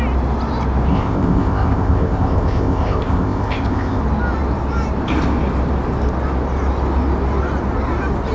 Речной вокзал, Барнаул, Алтайский край, Россия - River station
Barnaul river station on Ob river. Voices, ambience, announcements in Russian.
Altayskiy kray, Russia, June 2019